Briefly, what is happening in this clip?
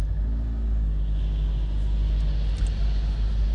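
Renault Laguna III's 2.0 dCi four-cylinder turbodiesel and road noise heard from inside the cabin while driving on the motorway, a steady low drone; the engine is still a little cold.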